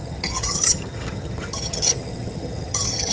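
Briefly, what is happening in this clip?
Metal spoon scraping against the pot while stirring milk that is curdling after sour yogurt was added, the first stage of making chhena.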